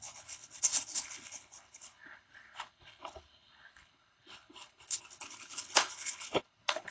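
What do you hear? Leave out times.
Felt-tip sketch pen scratching back and forth on paper while colouring in, in three spells of quick strokes, with a few sharp clicks in between.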